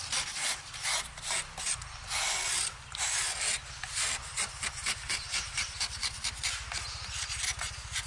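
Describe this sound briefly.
Metal hand tool scraping and carving the round hollow of a soft quarried clay stove block, in quick, irregular scraping strokes.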